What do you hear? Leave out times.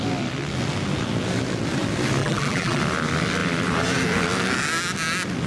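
Motocross dirt bike engines racing past, revving up and down continuously as the riders accelerate and back off.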